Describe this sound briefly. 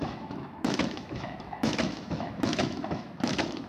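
Aerial fireworks display: a dense run of rapid crackling bangs.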